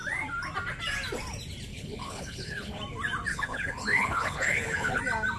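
Several caged white-rumped shamas (murai batu) singing at once: a dense, unbroken tangle of overlapping whistles, rapid chirps and sliding notes.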